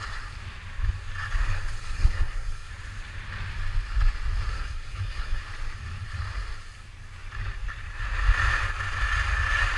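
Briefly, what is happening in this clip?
Skis running down a groomed piste: the hiss and scrape of the ski edges on snow, swelling and fading with each turn, over a low rumble of wind on the camera microphone.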